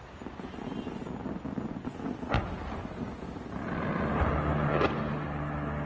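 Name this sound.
gatling gun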